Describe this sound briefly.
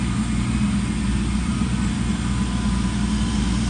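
Kubota tractor's diesel engine running steadily.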